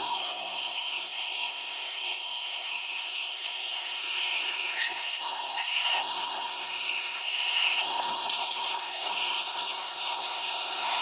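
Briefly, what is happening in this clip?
A turning tool cuts into a mahogany bowl spinning on a wood lathe, a steady hiss of shavings over a thin steady whine.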